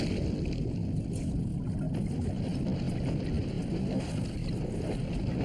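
Muffled underwater rush and bubbling of a swimmer stroking through a pool, heard from below the surface. Near the end it gives way to the brighter hiss of splashing water at the surface.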